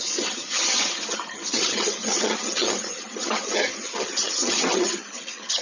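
Handling noise from gloved hands moving a heavy glass perfume bottle and its weighty cap: rubbing, light clicks and several hard clinks and knocks, the sharpest about four and a half seconds in.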